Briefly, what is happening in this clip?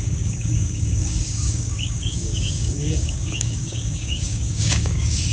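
Steady high-pitched insect chirring over a low steady rumble.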